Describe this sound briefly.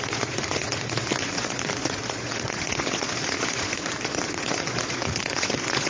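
Spring rain falling: a steady patter of many small drops on wet leaves and ground.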